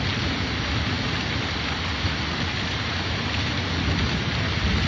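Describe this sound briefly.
Steady rain falling.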